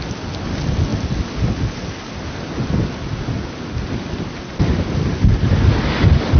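Gusty storm wind rumbling on the microphone over a steady rushing hiss, with stronger gusts about four and a half seconds in.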